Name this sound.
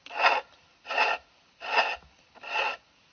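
hand tool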